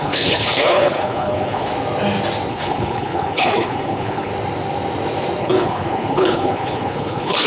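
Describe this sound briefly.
A large metal cooking pot of water being set onto the grate of a gas burner: a series of separate metal knocks and clanks.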